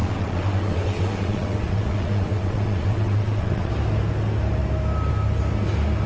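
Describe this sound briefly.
New York City subway train running in the station with a loud, steady low rumble.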